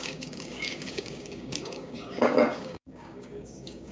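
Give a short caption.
Kitchen handling clatter of a plastic blender jar and utensils: scattered knocks and clinks.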